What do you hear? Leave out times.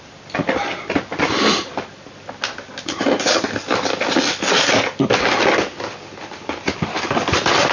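Plastic wrap and cardboard packaging of a Pokémon card collection box rustling and crinkling in irregular bursts as it is opened and unpacked, with light clicks and taps.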